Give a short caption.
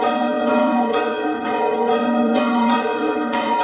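The four church bells cast by Rüetschi of Aarau in 1888, tuned E-flat, G, B-flat and high E-flat, ringing.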